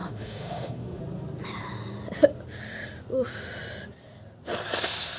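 A woman's breathy sniffs and wheezy gasps through the nose, about six in a row, as she tickles her nose trying to sneeze; no sneeze comes. The first is the loudest, and a longer one near the end goes into a handkerchief held at her nose.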